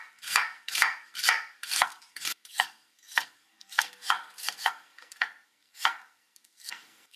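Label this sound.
frying pan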